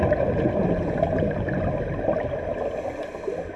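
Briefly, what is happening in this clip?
Scuba regulator exhaust bubbles gurgling underwater, picked up by a camera submerged in a swimming pool.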